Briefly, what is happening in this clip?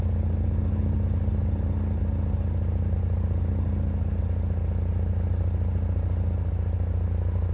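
2021 Audi S4's turbocharged 3.0-litre V6 idling steadily through its stock quad-tip exhaust.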